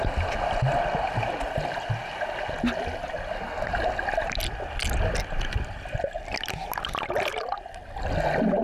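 Muffled underwater water noise heard through a submerged camera, gurgling with scattered sharp bubble clicks, and a louder muffled burst about eight seconds in.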